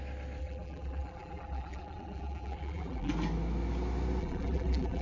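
Hitachi Zaxis 110 excavator's diesel engine running steadily at idle, growing louder and fuller about two and a half seconds in.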